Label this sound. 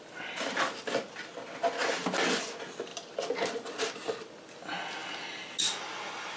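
gas torch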